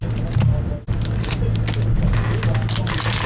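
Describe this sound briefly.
Foil football-card pack wrappers being torn open and crinkled by hand, a dense crackling with many sharp little snaps. The audio cuts out completely for a moment a few times.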